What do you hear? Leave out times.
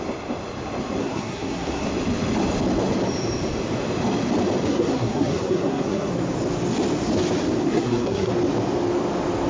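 JR East 485-series electric limited express pulling into a station platform and slowing, with its wheels squealing.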